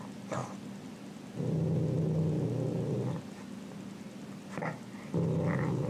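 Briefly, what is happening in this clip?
Savannah cat growling over a piece of raw pork. Three long, low growls.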